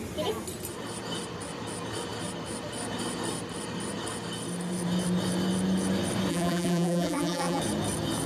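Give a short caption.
Metal lathe running with a truck rear axle shaft spinning in it, the tool bit cutting the steel shaft and, for a stretch mid-way, a hand file held against the turning shaft.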